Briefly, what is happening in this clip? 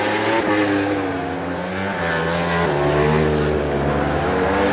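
Superbike racing motorcycles passing one after another at race speed, engines at high revs climbing in pitch as they accelerate through the gears. The engine sound comes in several loud waves as bikes go by.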